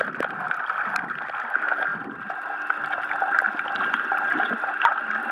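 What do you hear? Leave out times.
Underwater sound picked up by a submerged camera.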